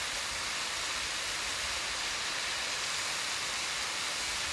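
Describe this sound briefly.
A thin waterfall dropping down a rock cliff, heard as a steady, even hiss of falling water.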